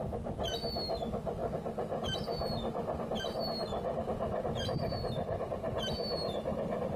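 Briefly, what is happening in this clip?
Narrow-gauge steam train running along the embankment: a steady low rumble.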